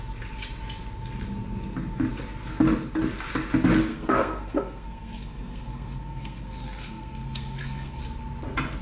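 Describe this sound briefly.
Kitchenware clattering during food preparation.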